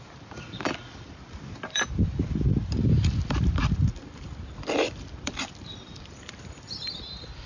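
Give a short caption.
Outdoor ambience with scattered sharp clicks and knocks, short high chirps now and then, and two brief low rumbles.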